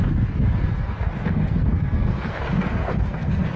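Wind buffeting the microphone in a strong breeze, as a rough, uneven rumble, with choppy sea water splashing and washing around a sea kayak.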